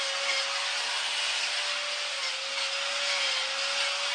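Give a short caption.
Carving chainsaw revving and cutting into wood.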